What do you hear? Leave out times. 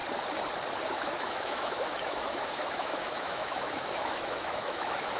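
Shallow stream running over stones and around a boulder: a steady, even rush of water.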